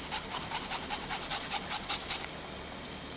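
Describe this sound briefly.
A garlic clove being grated on a fine grater over a saucepan of mushroom sauce.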